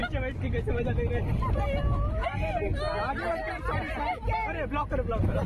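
Many voices talking over each other inside a moving van, with a steady low engine and road rumble underneath.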